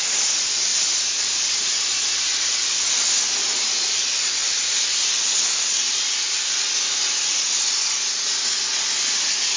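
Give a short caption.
Steady hiss of high-pressure steam jetting from a steam cleaner's wand onto a car's engine bay and body panels.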